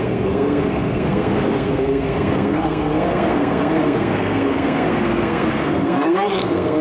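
Several vintage racing car engines idling together on the grid and being blipped, their overlapping pitches rising and falling. A quick, sharper rev comes about six seconds in.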